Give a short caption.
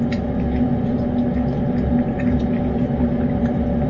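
Steady low hum with several fixed tones, and over it faint, scattered wet clicks of a cat licking and eating soft wet food from a bowl.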